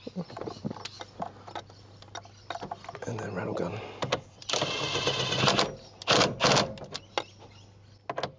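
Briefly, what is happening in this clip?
Cordless impact tool tightening the steering wheel's centre nut onto the column.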